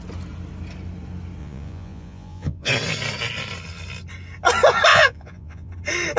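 Low steady rumble of an idling car, then a person's loud breathy gasp-like sound about three seconds in and two short vocal outbursts, one about five seconds in and one near the end.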